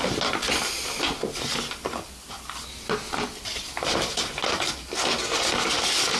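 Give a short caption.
A paper takeaway bag and its contents being unpacked: paper rustling and crinkling in irregular bursts, with knocks as cardboard boxes, a foil container and paper sauce packets are set down on a wooden table.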